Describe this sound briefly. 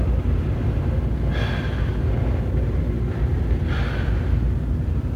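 A man's heavy breathing from the effort of shadow boxing.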